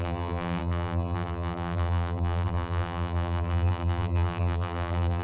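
Parked fire trucks' diesel engines running, an even low rumble with no breaks.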